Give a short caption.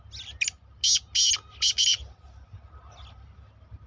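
Black francolin calling.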